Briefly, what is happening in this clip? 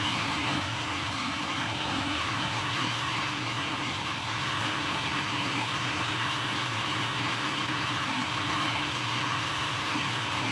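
Motorized LEGO model of a Toyota 4A-GE engine running: the electric motor turning the crank, the 2x2 LEGO pistons and the timing belt, a steady mechanical whir that holds an even speed throughout.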